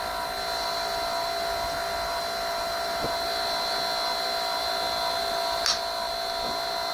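Car windshield wiper motor running steadily off a 12-volt battery: a steady electric whine made of several held tones, with the motor drawing a little over 3 amps. A sharp click about six seconds in and a smaller one near the end.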